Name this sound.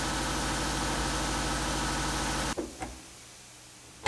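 harness clips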